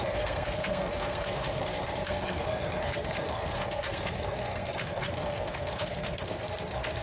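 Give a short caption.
Hand-spun turntable carrying a wet-poured canvas, whirring with a steady hum and fast ticking as it spins, easing off slightly.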